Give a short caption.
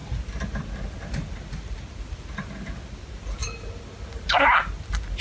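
Budgerigar giving short chirps and clicks.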